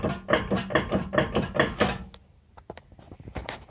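Raised front wheel of a 2006 Range Rover Sport Supercharged rocked back and forth by hand, clunking about four to five times a second for about two seconds: play in the hub that points to a bad wheel bearing. A few faint clicks follow.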